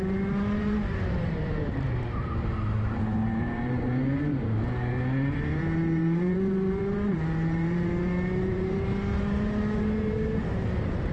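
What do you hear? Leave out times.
Rotax DD2 race kart's 125 cc two-stroke engine, heard onboard, revving up on the straights and dropping off into the corners: the pitch climbs steadily and falls away several times, over a steady rush of tyre and wind noise.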